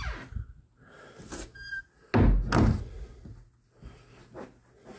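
Closet door: a short creak falling in pitch, then two heavy thuds about half a second apart, as the door is pushed shut.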